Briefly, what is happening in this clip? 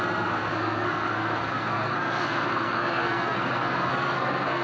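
Metrolink bilevel passenger coaches rolling slowly past on the rails, a steady rumble of wheels on track with a steady hum.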